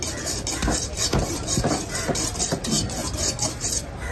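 Large knife blade scraping scales off a grouper in quick repeated strokes, about three or four a second, mixed with sharp knocks on the wooden board; the scraping stops about four seconds in.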